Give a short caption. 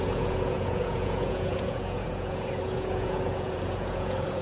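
Steady mixed noise at a burning house: a fire engine running to feed the hose line and the fire burning, with indistinct voices.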